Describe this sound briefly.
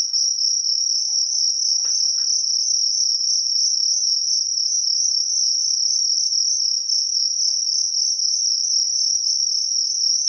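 Fighting cricket singing at close range: a loud, unbroken high-pitched trill with a fast pulsing texture.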